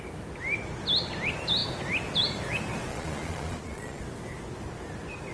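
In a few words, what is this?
birds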